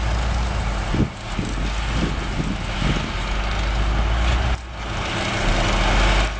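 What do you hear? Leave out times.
Diesel engines of a Case IH tractor pulling a sugar beet harvester, and of the beet trucks alongside, running in a steady low rumble, with a thin high whine through much of it.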